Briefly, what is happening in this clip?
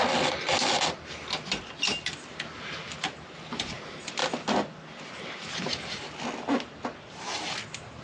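Ratchet strap being worked: irregular runs of small metal clicks from its ratchet and pawl.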